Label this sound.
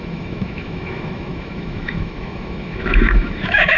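scuba bubbles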